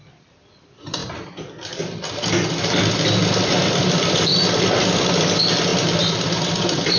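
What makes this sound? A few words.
sewing machine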